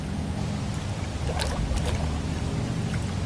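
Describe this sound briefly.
Water splashing as a small diving duck, thought to be a young goldeneye, dives and surfaces close by.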